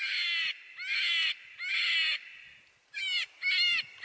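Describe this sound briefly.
A coyote call sounding a prey-distress sequence.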